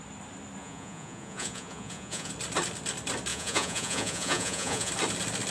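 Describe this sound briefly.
Domestic sewing machine stitching fabric.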